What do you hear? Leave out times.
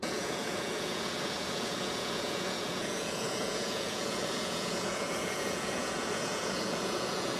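Handheld propane torch running, a steady hissing flame heating a brass fitting and steel pipe joint for soldering.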